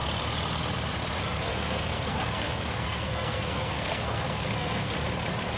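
Antique 1952 International Harvester Farmall tractor engine running steadily at low speed as it drives slowly past, with other antique tractor engines running behind it; a continuous low throb.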